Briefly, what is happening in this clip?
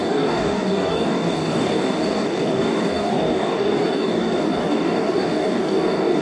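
Subway-style ride train running on its rails: a steady rumble of wheel and track noise with thin, high, steady squealing tones above it.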